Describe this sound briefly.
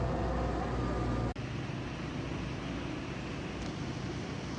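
Street traffic noise.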